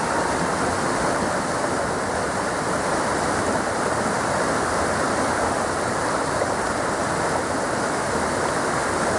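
Mountain stream rushing over boulders and small cascades: a steady, even sound of running water.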